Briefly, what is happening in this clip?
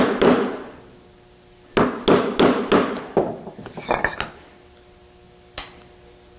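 Mallet striking a chisel to chop out the waste of a hand-cut through dovetail joint: two runs of about five quick blows each.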